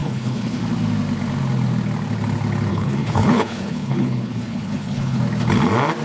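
Porsche Cayman engine running through a straight-piped exhaust, its mufflers cut off and the pipes extended out the back. It runs steadily and is blipped in short revs about three seconds in and twice more near the end.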